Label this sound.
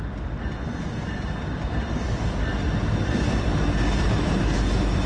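freight train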